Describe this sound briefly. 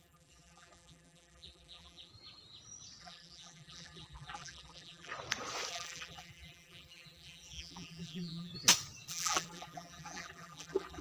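Pond water sloshing and splashing in irregular bursts as a man wades waist-deep and works his hands through it.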